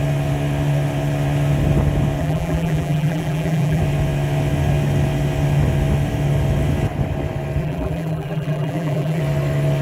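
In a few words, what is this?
boat engine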